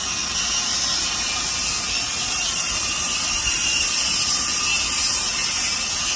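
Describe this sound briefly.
Handheld angle grinder running and grinding against the metal end of a Yaskawa SGMG-44A2A AC servo motor.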